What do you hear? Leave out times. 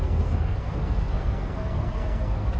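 Steady low rumble of outdoor crowd ambience and wind on a GoPro's microphone.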